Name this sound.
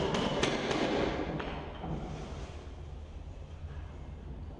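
hammer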